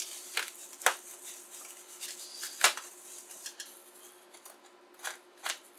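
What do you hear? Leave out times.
Bubble wrap being slit with a utility knife and pulled open: scattered sharp crinkles and crackles of the plastic.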